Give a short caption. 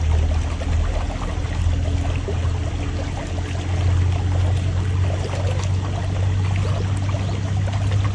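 Water lapping and splashing against a concrete bank.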